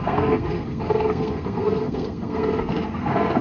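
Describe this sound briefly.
The electric motor and flywheel-driven alternator of a large flywheel generator rig running steadily.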